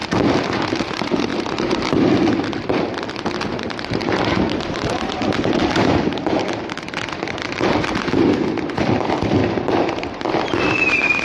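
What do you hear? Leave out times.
Fireworks going off: an uneven string of bangs from shells bursting overhead, with crackling in between.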